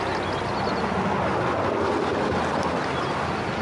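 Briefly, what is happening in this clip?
Motor cruiser's engine running on the river.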